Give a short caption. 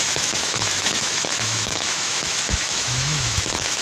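Rain falling steadily, with loud, irregular taps of large drops landing close by.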